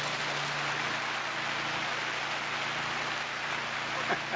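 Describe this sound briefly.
Steady hiss of rain falling on a fabric tent canopy.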